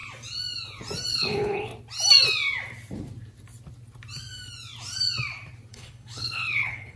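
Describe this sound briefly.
Kittens mewing over and over, high-pitched cries that each rise and fall, with a couple of lower, deeper cries among them.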